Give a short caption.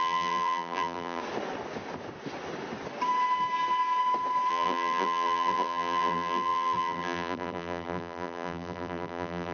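Steam whistle of North British-built steam locomotive 191 blowing three long blasts, the last one the longest, over the steady running noise of the moving train.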